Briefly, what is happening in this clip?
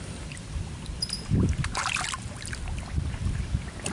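Koi splashing at the pond surface.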